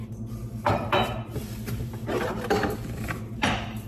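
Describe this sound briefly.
Ceramic mugs, bowls and glass tumblers being set down on a cabinet shelf: several separate clinks and knocks, each ringing briefly, over a steady low hum.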